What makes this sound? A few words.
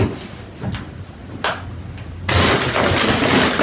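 bag rustling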